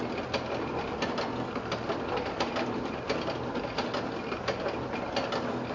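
Mechanical candy-pulling machine running, with a steady hum and a rhythmic clicking from its gears and arms at about two to three clicks a second.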